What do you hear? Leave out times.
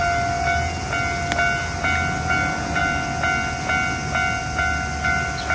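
Japanese railway level-crossing warning bell ringing in a steady, evenly repeating ding, sounding while the barriers are down to warn of an approaching train.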